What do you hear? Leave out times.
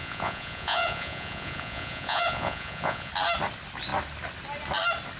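Flamingos honking with goose-like calls: quick runs of short honks.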